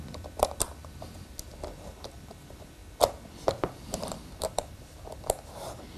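Light clicks and taps of a model locomotive chassis being pressed onto a rolling road and its wheels lined up on the rollers, the sharpest click about three seconds in.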